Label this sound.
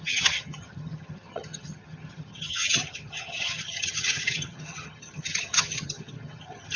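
paper rustling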